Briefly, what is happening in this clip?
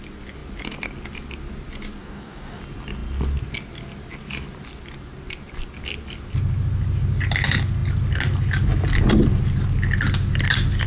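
Cats chewing crunchy treats fed from the hand: a long irregular run of sharp crunches.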